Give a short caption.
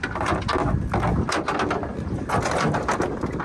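A string of irregular knocks, clatters and splashes as a catfish is lifted from the water on a jug line and brought into a small boat.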